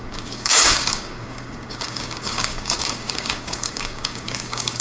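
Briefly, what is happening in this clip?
Clear plastic card sleeves and wrappers crinkling as trading cards are handled.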